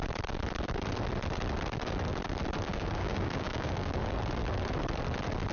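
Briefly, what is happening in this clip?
Steady wind rush buffeting the microphone of a scooter riding at speed.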